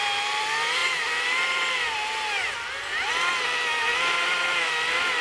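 Stihl MSA 140 C 36-volt battery chainsaw cutting through a small poplar trunk, with a steady high electric whine over the rasp of the chain in the wood. The whine sags in pitch briefly about two and a half seconds in, then picks back up.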